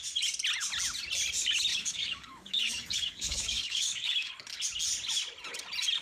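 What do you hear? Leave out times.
A flock of budgerigars chattering continuously, a dense mix of many overlapping high chirps and calls.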